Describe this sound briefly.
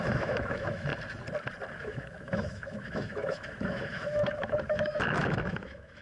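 Water rushing and splashing along the hull of an RS Aero sailing dinghy going fast through chop, surging and easing with the waves.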